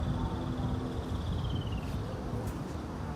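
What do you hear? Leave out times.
Outdoor background sound.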